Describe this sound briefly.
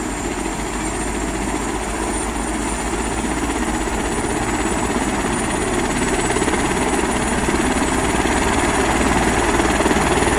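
Helicopter's turbine engine and main rotor running on the ground: a steady rotor noise with a thin high turbine whine, growing gradually louder as it powers up for take-off.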